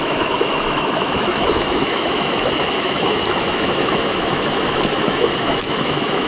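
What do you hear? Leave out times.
A small mountain stream flows steadily over rocks and a low cascade.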